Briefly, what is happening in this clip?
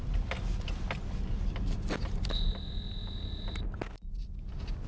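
Pickup truck driving, a steady low rumble of engine and road noise inside the cab, with knocks and rustles from handling the phone.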